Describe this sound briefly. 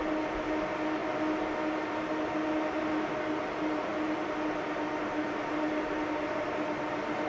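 EF63 electric locomotive standing with its auxiliary machinery running: a steady, even-pitched whine over a rushing noise, slowly growing louder.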